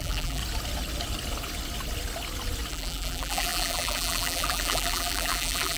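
Stone fountain: water jetting from a carved mask's mouth and splashing into the basin below. The splashing grows louder and brighter about three seconds in.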